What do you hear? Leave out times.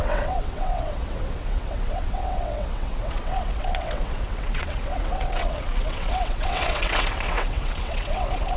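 Spotted doves cooing in repeated short phrases, the caged decoy and a wild dove calling back and forth.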